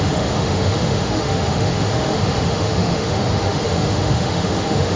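Steady engine and airflow noise of an Airbus airliner heard from inside the cabin as it taxis, with a faint steady hum.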